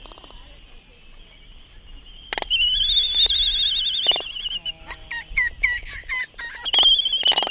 United States Minor Outlying Islands - Laysan albatross dancing ...
Laysan albatross dancing ... Sand Island ... Midway Atoll ... bird calls ... Laysan albatross ... red-tailed tropic birds ... open lavalier mics on mini tripod ... background noise ... some windblast ... traffic ... voices ...
16 March 2012, ~19:00